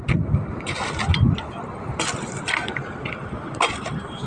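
Gusty wind rumbling on the phone's microphone over a steady hiss of open-air background noise, with scattered sharp clicks and knocks.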